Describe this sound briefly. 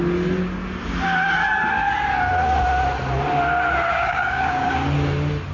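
Volkswagen Golf R's tyres squealing as it corners hard on a circuit, over the low running of its turbocharged 2.0 TSI four-cylinder engine.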